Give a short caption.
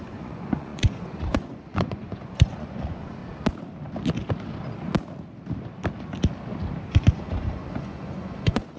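Aerial fireworks display: shells bursting in irregular bangs.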